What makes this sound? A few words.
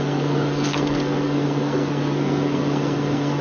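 brush scrubbing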